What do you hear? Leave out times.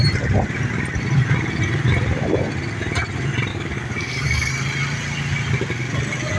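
Motorcycle engine running underneath the rider in slow city traffic, with other motorcycles and cars around; the engine drone is steady.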